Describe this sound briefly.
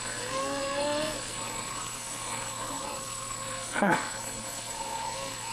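Small engine and propeller of a radio-controlled Cajun Gator airboat running on the water, its pitch rising and falling again and again as the throttle is worked. One sharp knock late on.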